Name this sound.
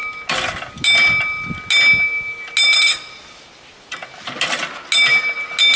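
crossing bell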